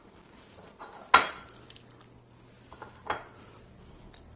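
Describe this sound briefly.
Wooden spoon clinking against a glass mixing bowl and ceramic ramekins while pasta is spooned out: about five sharp clinks.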